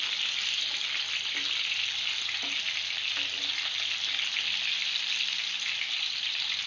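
Chicken seekh kababs sizzling steadily in hot oil as they shallow-fry in a pan, with a few faint scrapes of a metal spatula as they are lifted out.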